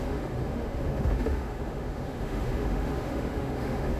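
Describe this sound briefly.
Road noise of a car driving in slow traffic, heard from inside the cabin: a steady low rumble of tyres and engine, with a few brief thumps.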